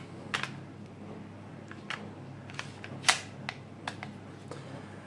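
Magazine of a Ceonic Sig Sauer P320 blank pistol being pushed into its polymer grip: a series of short, sharp clicks and knocks, the loudest about three seconds in.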